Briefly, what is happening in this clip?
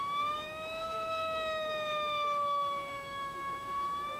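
HJK Speedwings F5D electric pylon-racer RC plane in flight, its 3300KV motor and 5×5 propeller giving a steady high-pitched whine. The pitch slowly rises, falls and rises again as the plane flies its course.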